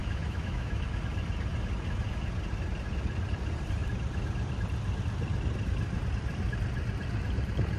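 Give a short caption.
Large diesel truck engine idling steadily.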